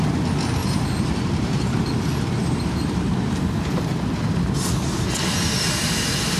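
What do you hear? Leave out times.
Train sound: a train running at some distance.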